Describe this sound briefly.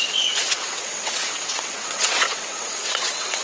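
Footsteps on wet ground, with scattered sharp ticks of water dripping from leaves, under a steady high insect drone.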